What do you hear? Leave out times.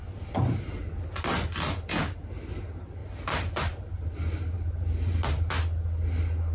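The fabric and seams of a large stuffed plush horse tearing in about eight short rips, mostly in quick pairs or threes, as it is pulled apart by hand. A steady low hum runs underneath.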